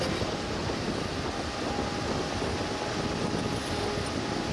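Tracked launch-and-recovery tractor carrying a Shannon-class lifeboat, driving across wet sand: a steady engine and track rumble with a thin, steady whine over it.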